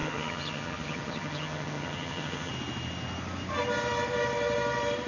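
Steady low hum of city traffic, with a horn blaring for about a second and a half around four seconds in.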